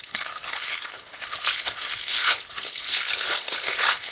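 Thin white paper wrapping crinkling as it is pulled and peeled off a roll of washi tape by hand.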